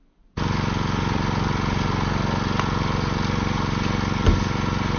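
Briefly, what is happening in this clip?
An engine idling steadily, with an even, low pitched hum.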